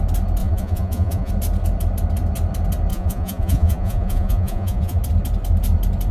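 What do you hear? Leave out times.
Diesel locomotive engine running with a steady low drone as the train approaches slowly.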